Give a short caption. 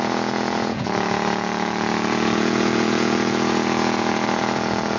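Yamaha MT-07 parallel-twin engine with an aftermarket IXIL exhaust, ridden in long pulls under throttle.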